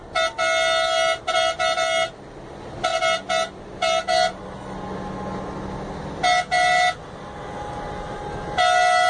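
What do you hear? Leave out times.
Bus horn sounding in repeated blasts: a long stuttering blast, a run of short toots, a quick double toot.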